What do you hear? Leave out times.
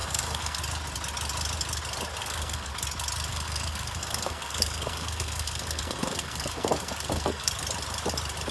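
Aeronca Champ's air-cooled flat-four engine idling steadily with its propeller turning, a low even throb.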